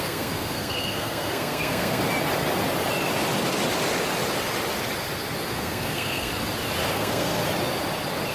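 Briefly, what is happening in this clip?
Ocean surf on a sandy beach: a steady wash of waves and foam, swelling several times as breakers crash onto the shore.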